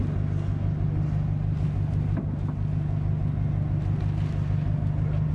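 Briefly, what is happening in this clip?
An engine idling steadily with a low, even hum.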